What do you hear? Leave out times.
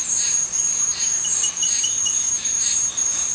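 Night-time insect chorus: a steady high-pitched trill.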